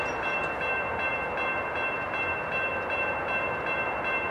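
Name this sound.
train horn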